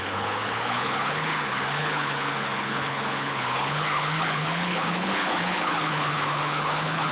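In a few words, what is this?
diesel truck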